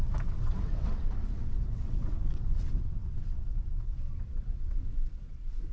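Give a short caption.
Maruti Suzuki Ciaz sedan heard from inside the cabin, moving slowly over a rough village lane: a steady low rumble of engine and tyres, with a few faint knocks.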